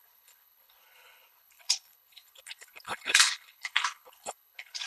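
German Shepherd chewing raw chicken, a string of irregular wet crunches as the bones break, loudest about three and a half and four seconds in.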